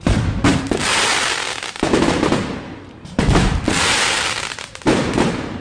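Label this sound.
fireworks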